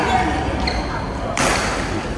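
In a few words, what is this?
badminton racket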